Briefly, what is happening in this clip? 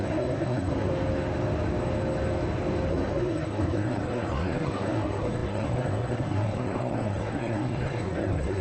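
A HUSS Sky Tower's hoist drive running: the large electric motor and the wire-rope traction sheaves make a steady machine rumble with a constant whine.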